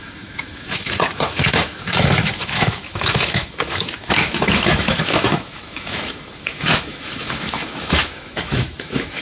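Footsteps crunching and crackling over rubble and broken wooden boards, an irregular run of crunches that are busiest in the first half, with a single sharp crack about six and a half seconds in.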